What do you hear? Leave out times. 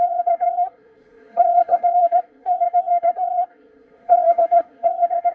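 Morse code sent by hand on a brass straight key: a steady tone of about 700 Hz keyed on and off in dots and dashes, in groups with short pauses between them, sending an amateur-radio CQ call.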